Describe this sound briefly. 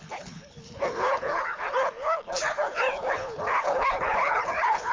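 Many sled dogs barking and yelping at once.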